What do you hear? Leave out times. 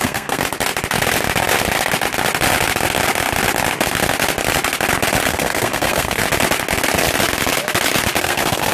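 A 16,000-firecracker string burning down, its crackers going off in a continuous, rapid crackle of bangs with no break.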